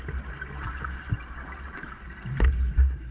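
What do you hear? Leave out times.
A scuba diver breathing through a regulator underwater.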